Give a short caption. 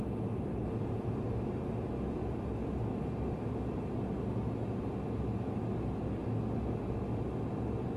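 Steady cabin noise inside a Bombardier CRJ200 regional jet in flight: the even drone of the engines and rushing air with a strong low hum.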